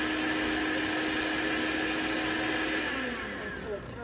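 Countertop blender running steadily at high speed, grinding granulated sugar into powdered sugar. About three seconds in it is switched off and the motor winds down with a falling whine.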